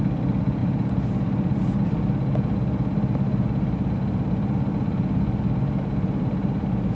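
Steady low background hum in a small room, even throughout, with a faint hiss above it.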